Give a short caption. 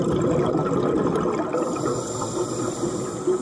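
Scuba regulator breathing heard underwater.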